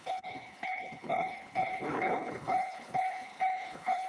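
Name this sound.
train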